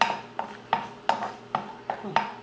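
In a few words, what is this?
spatula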